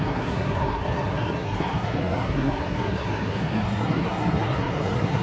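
Steady city traffic noise rising from the streets below, with a few short, faint horn-like tones over the constant rush.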